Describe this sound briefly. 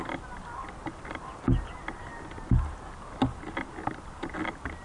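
Lake water lapping and sloshing close by, with many small clicks and ticks and four dull thumps.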